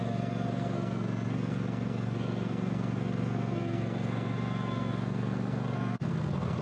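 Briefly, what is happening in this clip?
Engine of a Cub Cadet Ultima ZTX zero-turn mower running steadily as it is driven across grass.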